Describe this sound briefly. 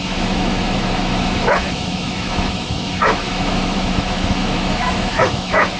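Dog barking: about a dozen sharp single barks and quick pairs in irregular clusters.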